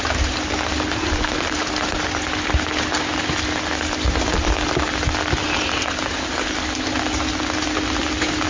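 Light rain falling on a garden, heard as faint scattered drops ticking on leaves and stones, with one sharp tap about two seconds in. A faint steady hum sits underneath.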